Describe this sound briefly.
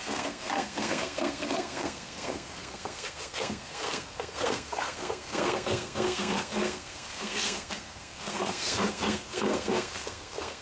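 Scrubbing on a snowmobile's aluminum tunnel.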